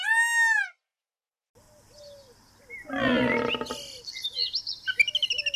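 Peacock (Indian peafowl) giving one loud, arching, high-pitched call. After a second's gap comes a mix of animal calls: a rough, harsh call about two and a half seconds in, short repeated chirps, and a fast chirping bird trill near the end.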